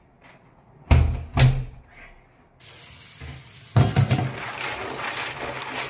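Two dull thumps about a second in, then tap water running into a stainless steel bowl of mussels, louder from about a second later as hands scrub the mussels under the stream, their shells clattering against each other and the bowl.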